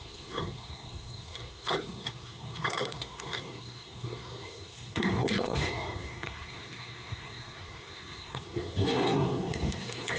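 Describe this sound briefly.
Handling noises: scattered clicks, knocks and rustles.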